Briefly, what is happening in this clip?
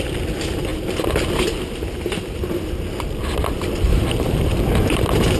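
Mountain bike riding fast down a dirt singletrack.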